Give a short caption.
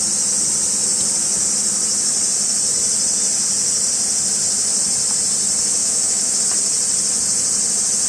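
Steady high-pitched insect chorus.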